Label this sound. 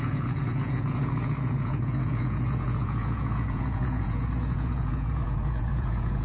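car engine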